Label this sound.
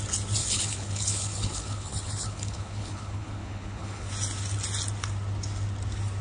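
rustling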